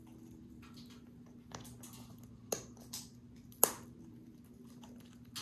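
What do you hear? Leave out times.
An African grey parrot and a cockatoo cracking pine nut shells with their beaks.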